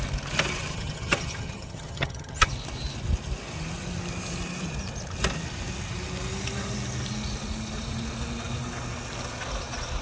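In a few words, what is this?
wind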